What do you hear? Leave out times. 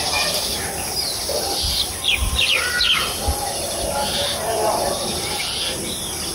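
Several small birds calling and chirping here and there, short rising and falling notes, over a steady high drone of insects such as crickets.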